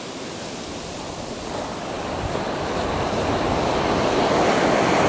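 Surf on a sandy beach: a wave breaks and washes up the shore, the rush of water swelling to its loudest about four and a half seconds in, with some wind on the microphone.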